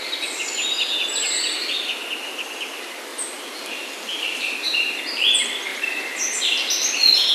Kongens Lyngby, Danmark - Birds, Spring Symphonie
The sound of energetic and happy birds, early spring, some bypassing flyes now and then. Øivind Weingaarde.
Recorded with zoom H6 and Rode NTG 3
Region Hovedstaden, Danmark, 10 May